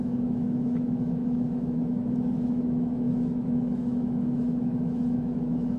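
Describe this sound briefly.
A steady machine hum: one constant low tone with a fainter overtone over an even whir, unchanging throughout.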